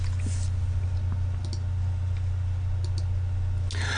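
A few faint, scattered computer mouse clicks over a steady low hum.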